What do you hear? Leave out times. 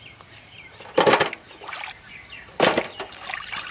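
Hands swishing and rubbing small fish in a tub of water, with light splashing and dripping.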